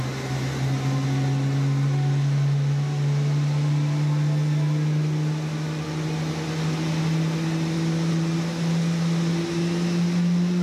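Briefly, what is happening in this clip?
GE90 turbofan of a Boeing 777-300ER spooling up during engine start: a loud whine that rises slowly and steadily in pitch.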